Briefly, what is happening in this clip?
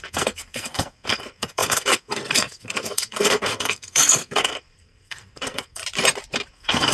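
Metal cutlery and kitchen utensils clinking and clattering as they are taken out of a kitchen drawer and set down. The clinks are quick and irregular.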